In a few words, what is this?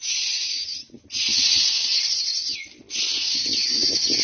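bird chicks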